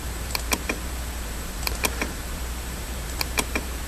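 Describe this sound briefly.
Computer mouse clicking.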